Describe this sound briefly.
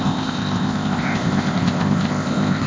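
Small single-cylinder petrol engine of a rice thresher running steadily, with a constant low drone.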